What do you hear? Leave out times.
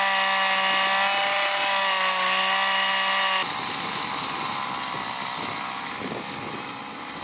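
Small petrol engine of a wheeled earth auger running fast.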